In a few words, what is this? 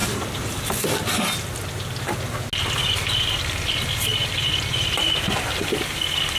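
knife chopping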